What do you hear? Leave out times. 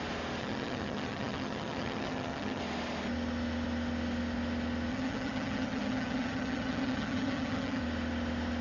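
TimberKing 2520 band sawmill running steadily under load as its band blade cuts through a log, with sawdust spraying.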